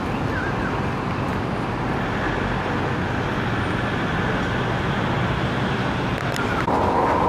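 Street ambience: a steady hum of light, distant road traffic, with a couple of sharp clicks near the end. About six and a half seconds in it switches abruptly to the louder, steady hum of an indoor underground walkway, with a constant tone in it.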